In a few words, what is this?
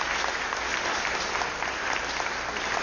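applause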